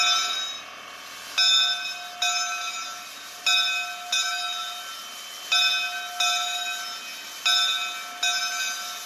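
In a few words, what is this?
locomotive bell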